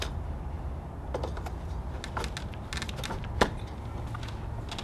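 A few clicks and knocks as a plug-in receptacle tester is pushed into an outdoor outlet under its weatherproof cover, the sharpest click about three and a half seconds in, over a steady low rumble.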